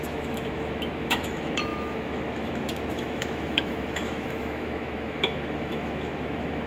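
A few scattered light metallic clicks and clinks as a screwdriver pries and taps at the pad clips on the front brake caliper bracket of a 2015 Subaru Legacy, over a steady faint hum.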